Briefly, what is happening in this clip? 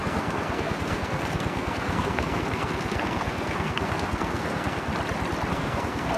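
Stream water flowing, a steady rushing noise, with a low rumble of wind on the microphone.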